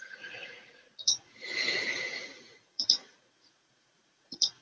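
Computer mouse clicking in a quiet room: three sharp double clicks about a second and a half apart, with soft hiss-like noise between the first two.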